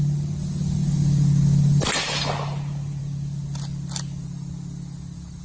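A single rifle shot from a Marlin 1894 lever-action in .45 Colt (pistol ammunition in a 20-inch barrel), about one and a half seconds in, with a short echo after it. Two light clicks follow about two seconds later as the lever is worked.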